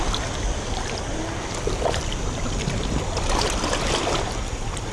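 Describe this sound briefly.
Small waves washing onto a sandy beach, with wind buffeting the microphone.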